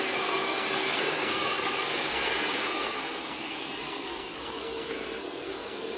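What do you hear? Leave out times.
Handheld hair dryer blowing steadily during a round-brush blow-dry, with a faint steady hum under the rush of air.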